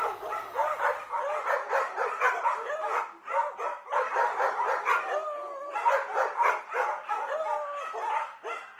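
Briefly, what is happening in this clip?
Puppies squeaking and whimpering, many short, high cries overlapping one another.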